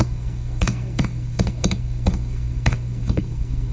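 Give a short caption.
Typing on a computer keyboard.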